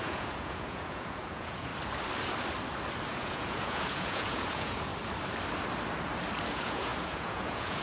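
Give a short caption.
Small sea waves breaking and washing onto a sandy beach.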